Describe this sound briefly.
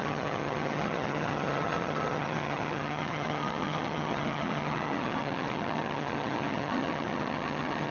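Diesel engines of several large farm tractors running as they drive past one after another, a steady, loud engine noise.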